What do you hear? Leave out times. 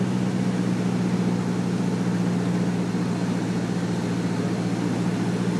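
Single-engine Cessna's piston engine and propeller droning steadily, heard inside the cockpit during the landing approach.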